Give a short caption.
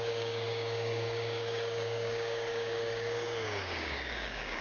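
Festool Rotex sander running at top speed in its gear-driven Rotex mode, buffing polish on a wooden block with a sheepskin bonnet: a steady motor hum.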